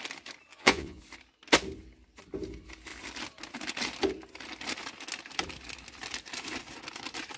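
Workshop handling of metal gearbox parts: two sharp knocks about a half and one and a half seconds in, then a run of lighter clicks and knocks.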